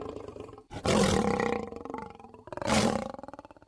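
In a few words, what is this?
lion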